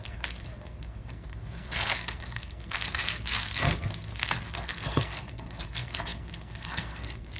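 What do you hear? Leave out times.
Dog chewing and worrying a plush toy.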